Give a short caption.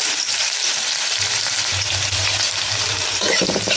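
Chopped onions and cumin seeds sizzling in hot oil in a kadai.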